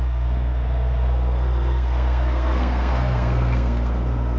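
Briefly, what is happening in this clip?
Diesel semi-trucks driving past at low speed one after another, their engines giving a low, steady note over tyre noise.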